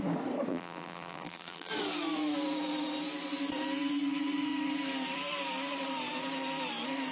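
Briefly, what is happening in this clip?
Electric angle grinder with a sanding pad running steadily, sanding a wood-slice and resin tabletop.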